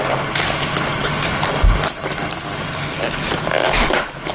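Packing tape being picked at and torn off a small cardboard box by hand: irregular scratching and scraping, with a dull knock about one and a half seconds in and a louder ripping burst around three and a half seconds in.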